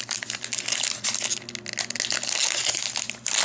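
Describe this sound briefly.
Foil wrapper of a basketball trading-card pack crinkling and tearing as it is ripped open by hand.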